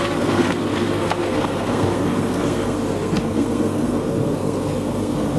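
A vehicle engine running steadily at a constant pitch, with a steady hiss over it.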